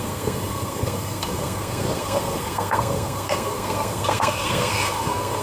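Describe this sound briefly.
Metal spoon stirring sugar and water in a stainless steel pot, with irregular scrapes and clinks against the bottom and sides, over a steady low hiss. The sugar is being stirred so it dissolves without burning, before the syrup boils.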